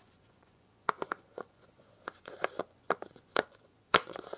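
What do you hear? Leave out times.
Painted wooden toy pieces handled on a wooden ice cream shop puzzle board: a run of sharp wooden clicks and taps in clusters, mixed with short stretches of scraping and rubbing.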